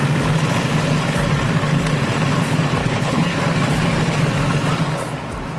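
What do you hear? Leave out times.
Electric food processor motor running steadily, its blade puréeing cooked chicken livers into a smooth pâté.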